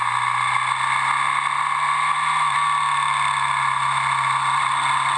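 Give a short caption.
Ducati Sport 1000's air-cooled L-twin running at speed on the road, with wind and road noise on the bike-mounted camera. The engine note holds steady and steps down in pitch a couple of times.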